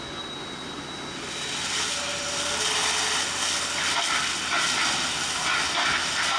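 Fire hoses spraying water onto a burning lorry: a steady hiss of water jets and steam that grows louder about one and a half seconds in. Over it come several sharp cracks and pops from the burning truck in the second half.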